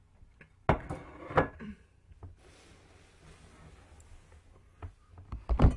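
Things being moved about on a table, a plate and a cardboard pizza box: two sharp knocks about a second and one and a half seconds in, then heavier bumping near the end.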